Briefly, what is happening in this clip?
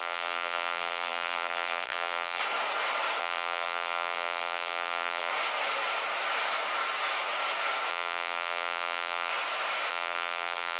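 Red-hot 1045 steel hammer head quenched in water.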